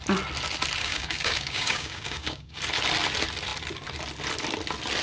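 Clear plastic wrapping crinkling and rustling as a rolled diamond-painting canvas is handled and unwrapped, with irregular small crackles throughout.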